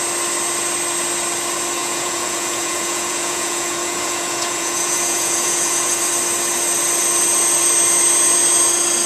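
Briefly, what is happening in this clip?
Okamoto 1224-DX surface grinder running with a steady hum while roto-grinding a part on an air-bearing spindle.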